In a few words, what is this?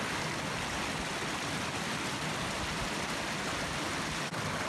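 stream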